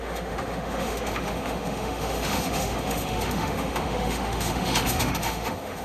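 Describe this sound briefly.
JCB 145 tracked excavator's diesel engine running steadily under load, with scattered sharp knocks and cracks as the bucket rips out brush and digs soil.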